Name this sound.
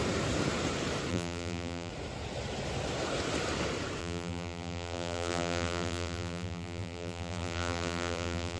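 waves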